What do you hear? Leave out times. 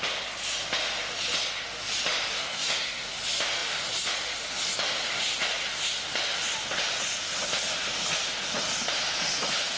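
Narrow-gauge Mallet steam tank locomotive working a train past, its exhaust chuffing in a steady rhythm.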